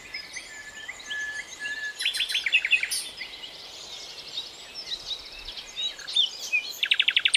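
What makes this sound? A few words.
songbird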